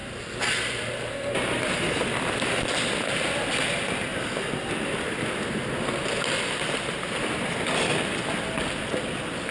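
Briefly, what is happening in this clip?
Ice hockey skates scraping and gliding on the rink.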